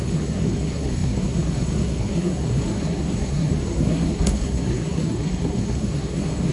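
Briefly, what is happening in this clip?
Steady low rumble of an Airbus A320 cabin as the airliner taxis after landing with its engines at idle, under a faint steady hum. A few faint clicks stand out now and then.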